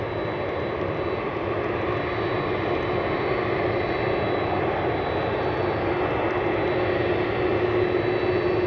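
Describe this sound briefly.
A Boeing 767-300's twin jet engines whining at low taxi thrust as the airliner taxis: a steady rumble with high whining tones, slowly growing louder as it comes nearer.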